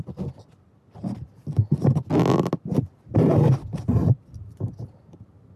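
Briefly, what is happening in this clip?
Embroidery thread being pulled through fabric while chain stitching, a rasping scrape with each pull.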